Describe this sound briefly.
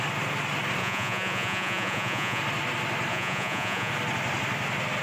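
Diesel engine of an R75 well-drilling rig running steadily, driving the rig's gearbox and drill pipe as the bit bores into the soil.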